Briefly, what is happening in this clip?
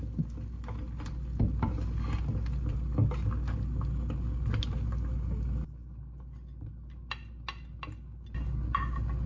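Kitchen montage of a ceramic pot of soft tofu stew simmering with a steady bubbling hiss, broken by sharp knocks and clinks of a wooden spoon and utensils against the pot as ingredients go in and are stirred.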